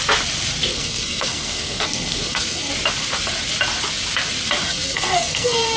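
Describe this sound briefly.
Fishcake strips and sliced onion sizzling in a hot frying pan while a wooden spatula stirs them, with irregular clicks of the wood against the pan.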